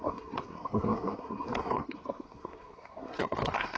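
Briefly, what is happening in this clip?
Heard underwater in a swimming pool: bubbles gurgling as swimmers blow air out, with water sloshing and many sharp clicks and splashes.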